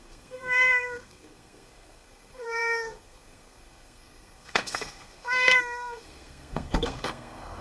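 A house cat meowing three times, short calls a couple of seconds apart, as it begs to be let outside. A few sharp clicks come between and after the later calls.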